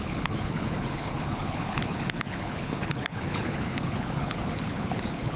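Muddy storm runoff rushing through a drift of piled hailstones, a steady watery rush mixed with wind buffeting the microphone, with a few sharp clicks scattered through it.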